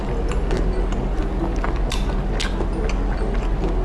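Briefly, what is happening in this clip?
Close-miked chewing and mouth sounds of someone eating fried rice with gopchang, heard as scattered sharp clicks at irregular intervals, a few of them louder, over a steady low hum. Now and then a wooden spoon scrapes or taps against a glass bowl.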